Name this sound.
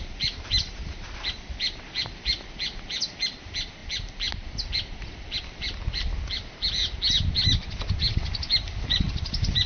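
bird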